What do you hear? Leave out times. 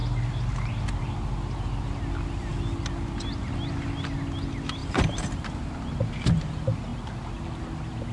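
A bass being landed at a fishing kayak.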